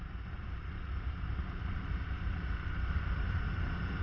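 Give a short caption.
Onboard sound of a BMW F750GS parallel-twin motorcycle riding at road speed: steady engine and road noise under heavy wind rush on the microphone.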